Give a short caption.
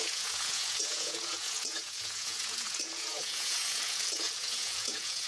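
Chopped onions and tomatoes sizzling in hot oil in a metal kadai, with a steady high hiss.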